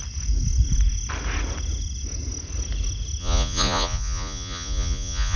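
Insects chirring steadily, a constant high note with a lower one that stops and starts, over a low rumble. A single sharp click about three and a half seconds in.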